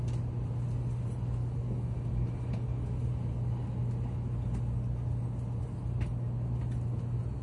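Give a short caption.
Cabin noise inside a Taiwan High Speed Rail 700T train, a steady low rumble and hum as it runs through the underground tunnel and into the platform.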